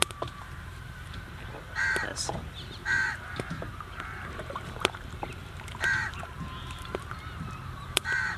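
Crows cawing repeatedly, short harsh calls a second or more apart. Now and then comes a sharp click as a wooden spoon knocks against the clay cooking pot during stirring.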